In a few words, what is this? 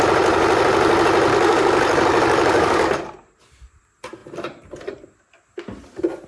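sewing machine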